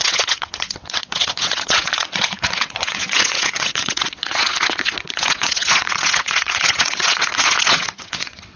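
Thin plastic toy sachet crinkling and tearing as it is handled and opened by hand. The crinkling stops about a second before the end.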